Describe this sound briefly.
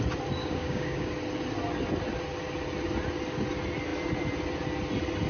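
Workshop machinery running with a steady hum.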